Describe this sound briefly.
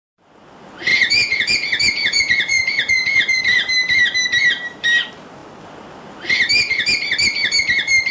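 Vicuña giving its shrill alarm call.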